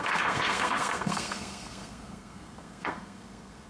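Sticker sheets and paperwork rustling and crinkling as they are handled, for about the first second and a half. Then a single sharp click about three seconds in.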